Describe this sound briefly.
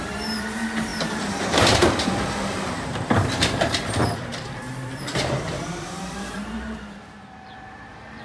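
Automated side-loader garbage trucks working. The engine and hydraulic pump whine rises and falls in pitch as the arm lifts and tips a wheeled cart, with sharp clanks of the cart against the truck.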